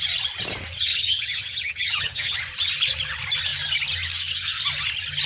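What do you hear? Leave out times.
A flock of budgerigars chattering and chirping without pause, many birds calling over each other at once.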